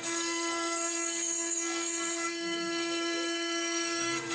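MAX7 CNC milling machine's spindle whining at one steady pitch while a small end mill cuts into a brass plate, with a higher hiss of cutting that comes and goes.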